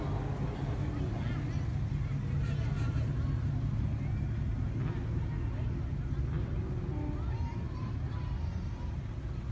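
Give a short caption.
Classic car engines idling and rumbling low as the cars drive slowly past.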